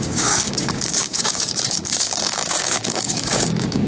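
Foil trading-card pack wrapper torn open and crinkled by hand: a busy run of crackles and rips that settles down near the end.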